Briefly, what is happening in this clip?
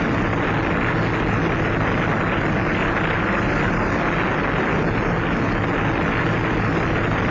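Piston-engined propeller aircraft engines running, a loud steady drone with no letup.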